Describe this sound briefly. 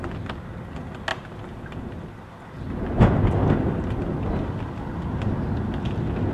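Rain heard from indoors, with scattered sharp drip ticks.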